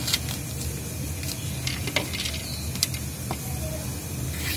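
Small knife cutting through a green bell pepper held in the hand: a few scattered, short, crisp clicks and snaps, over a steady low background hum.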